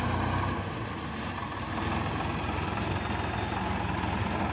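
Sonalika DI-35 tractor's three-cylinder diesel engine running steadily as the tractor pulls forward with its trolley tipped up after dumping a load of sand.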